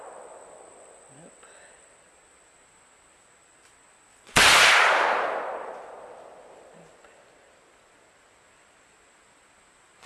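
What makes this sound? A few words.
rifle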